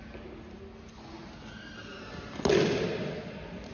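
A judoka thrown by a ko-uchi-gari (minor inner reap) lands on his back on judo tatami mats: a single sharp slap-thud about two and a half seconds in, echoing briefly in the hall.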